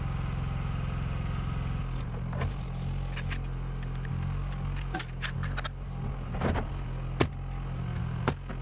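A pneumatic framing nailer being loaded with a strip of 3¼-inch galvanized nails, with scattered clicks. Near the end it fires twice, two sharp shots about a second apart, into tongue-and-groove roof boards. A steady low motor hum runs underneath.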